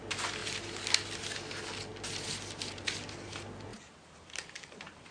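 Crinkling, rustling handling sounds with scattered crackles over a steady low hum; the hum cuts off about three and a half seconds in.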